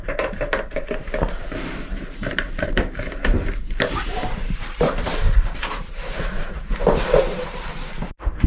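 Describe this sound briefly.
Dive suits being soaped up by hand: a steady run of soft rubbing, rustling and small clicks.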